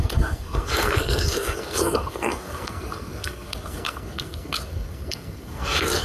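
Close-miked eating sounds: a man pulling apart and biting into a whole cooked fish with his fingers, with many sharp wet clicks of the mouth and chewing. A longer crunching bite comes near the end.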